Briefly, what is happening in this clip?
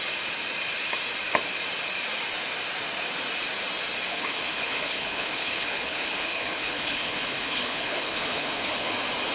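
Steady steam hiss from Furness Railway No 20, an 1863 Sharp Stewart steam locomotive standing with steam escaping around its cylinders.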